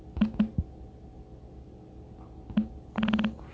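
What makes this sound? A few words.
clicks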